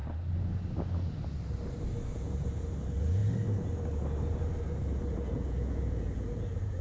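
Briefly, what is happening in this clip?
Motorcycle engine running while riding, its low note stepping up and down as the rider works the throttle and gears, over steady wind and road rush.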